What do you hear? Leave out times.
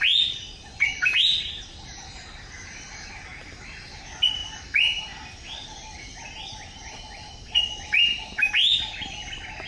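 Birds chirping: short sharp calls that drop in pitch, coming in quick runs of two to four and repeating again and again over a steady faint high hiss.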